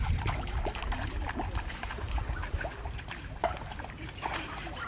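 Bare feet splashing and sloshing in a shallow stream as a child wades through, in a quick irregular run of small splashes.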